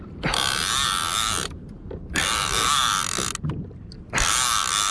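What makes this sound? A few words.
fishing reel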